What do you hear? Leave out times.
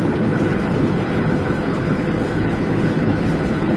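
Steady cabin noise inside a Boeing 737-900ER over the wing: the CFM56-7B engines and rushing air, with several steady whining tones on top.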